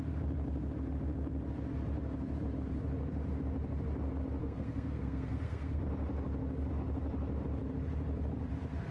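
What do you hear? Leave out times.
Passenger ferry's engines running steadily under way: a loud, even drone with a strong low hum.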